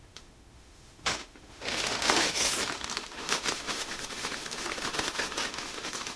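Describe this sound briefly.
Plastic Ziploc bag crinkling in irregular spells as raw chicken strips are tossed in breading inside it.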